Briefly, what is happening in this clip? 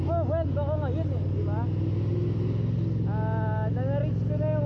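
Yamaha MT-07's parallel-twin engine running at a steady low pitch while riding slowly in traffic, without revving, with a voice over it.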